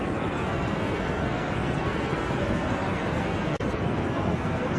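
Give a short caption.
Ocean surf washing onto a sandy beach: a steady rush of breaking waves and spreading water.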